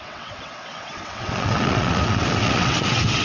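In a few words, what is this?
ocean waves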